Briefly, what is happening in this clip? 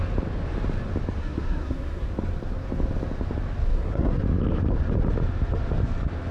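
Car driving on a rough road.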